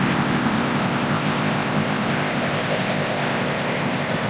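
Swollen floodwater rushing and churning past in a steady, unbroken rush.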